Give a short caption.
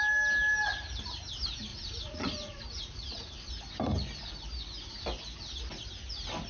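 Chickens clucking now and then over a constant fast, high chirping.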